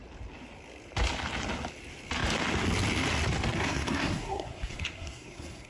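Mountain bike tyres rolling and scrubbing over rock and dirt trail, with a few knocks from the bike over the bumps. The noise comes in briefly about half a second in, then louder about two seconds in for some two seconds before fading.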